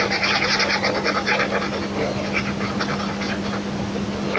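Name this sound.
drawing on paper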